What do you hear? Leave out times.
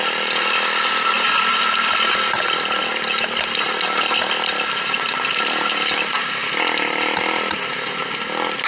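Motorcycle riding over a rough dirt trail, heard from a bike-mounted camera: a steady engine hum under constant rattling and clicking from the bumps. A few sharper knocks stand out.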